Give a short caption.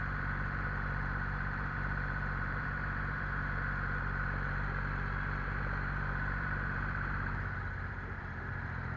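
Zetor 5245 tractor's four-cylinder diesel engine running while driving, heard from inside the cab.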